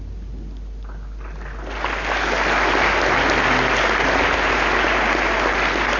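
Audience applauding: after a quiet moment the clapping swells in about one and a half seconds in and goes on steadily.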